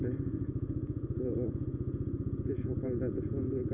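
TVS Apache RTR 160's single-cylinder motorcycle engine running steadily at low speed, an even, rapid stream of firing pulses.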